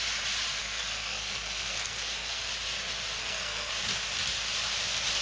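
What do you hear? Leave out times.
Model trains running on the layout's track: a steady hiss of small wheels rolling on the rails and their little electric motors running.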